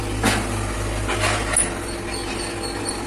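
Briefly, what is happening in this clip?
Plastic bottle pieces being handled and fitted together: a few short, sharp clicks and taps.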